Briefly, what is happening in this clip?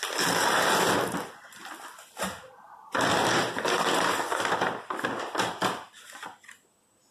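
Paper instruction leaflet from a hair-dye kit rustling and crinkling as it is unfolded and handled, in irregular bursts with short pauses between.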